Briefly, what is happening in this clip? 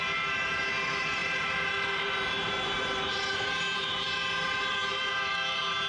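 Vehicle horns held down in one long, unbroken protest blast, a steady chord of several tones that doesn't change in pitch.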